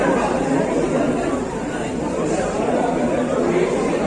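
Crowd chatter: many people talking over one another in a steady hubbub, with no single voice standing out.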